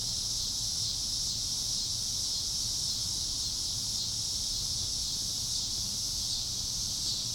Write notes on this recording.
Cicada noises in the backyard of my parents’ house over Labor Day weekend. At 1:14 I say “it’s humid out.”